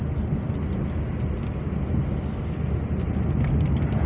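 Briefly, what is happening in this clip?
Steady low rumble of a car driving on a wet road, engine and tyre noise heard from inside the cabin in heavy rain.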